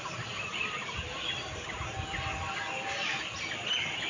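Steady, high-pitched drone of insects, with scattered short bird calls over it.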